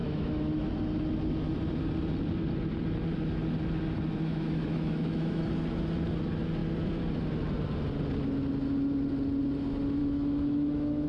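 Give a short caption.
Racing kart engine at speed, heard onboard from the kart.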